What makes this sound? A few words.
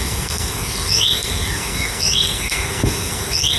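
bird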